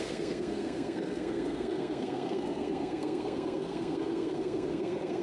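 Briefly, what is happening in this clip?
Scale RC crawler's electric motor and gear drive running, a steady buzzing drone.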